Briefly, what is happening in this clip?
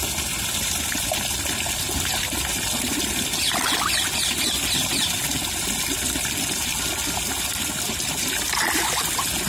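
Water trickling and pouring steadily into a lined fish-farm pond, with three brief splashes as fish stir at the surface.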